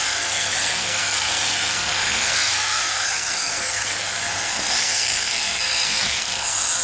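Sheep-shearing machine handpiece running steadily, its comb and cutter buzzing through the fleece as a ewe is shorn.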